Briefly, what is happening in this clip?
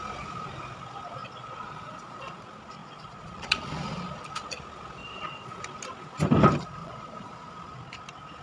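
Clicks and knocks of a keypad phone's parts being handled and fitted together on a workbench.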